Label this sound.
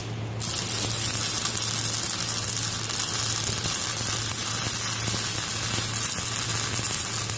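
welding arc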